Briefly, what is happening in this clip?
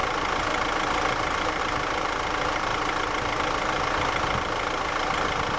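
Renault Master's 2.3-litre M9T four-cylinder turbo-diesel idling steadily during an engine test.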